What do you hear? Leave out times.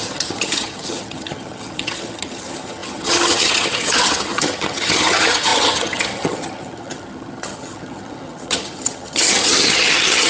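Gift-wrapping paper being torn and crumpled by hand as a present is unwrapped, in irregular rips and rustles.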